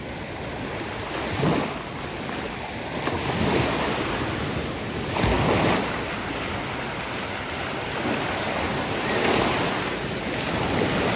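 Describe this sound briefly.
Small ocean waves breaking and washing in.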